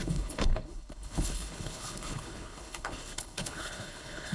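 Thumps and clicks of movement inside a car, the loudest a heavy thump about half a second in, with a few sharp clicks later and a brief thin steady tone near the end.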